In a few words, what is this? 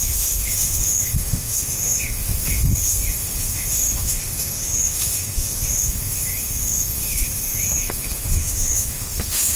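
insects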